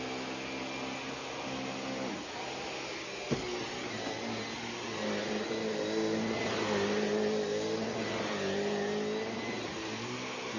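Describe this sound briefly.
Shark upright vacuum cleaner running while it is pushed over a rug and hardwood floor. Its motor hum steps up and down in pitch several times.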